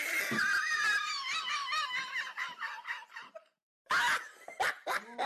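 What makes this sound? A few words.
laughter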